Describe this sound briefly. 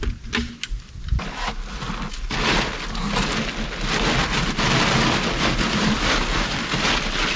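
A few sharp knocks and a dull thump from handling the wooden logs of a dugout shelter.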